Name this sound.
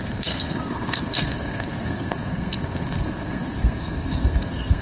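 knocking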